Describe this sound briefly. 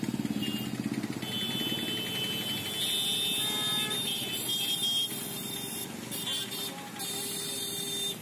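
Jammed street traffic: motorcycle and car engines running, with horns honking several times over it and people talking.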